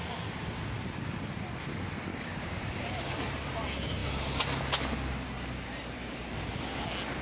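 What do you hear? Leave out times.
Busy night-time street ambience: road traffic and people talking, over a steady low rumble.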